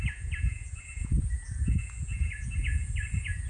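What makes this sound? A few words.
bird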